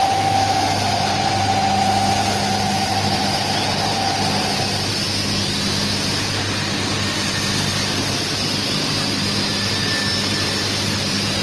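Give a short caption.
Snack weighing and packing machine with a multi-head weigher running.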